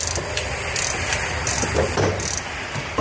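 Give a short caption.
Hand tools working on engine fittings: a ratchet wrench clicking in slow, even strokes and a few sharp metal knocks.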